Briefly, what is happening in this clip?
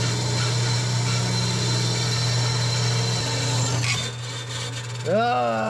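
Craftsman bandsaw running, its motor humming steadily while the blade cuts through a block of wood.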